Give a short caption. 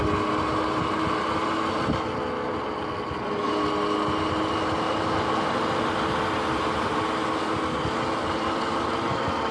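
Sur-Ron X electric dirt bike's motor and chain drive whining under way.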